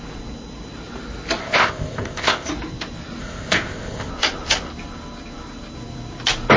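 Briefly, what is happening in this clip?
Sharp knocks and clunks, some in close pairs, as an attic door is opened and someone climbs wooden attic stairs.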